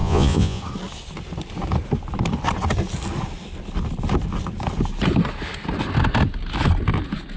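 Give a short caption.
Cordless electric screwdriver running at a steady whine on the screws of a plastic footwell trim panel.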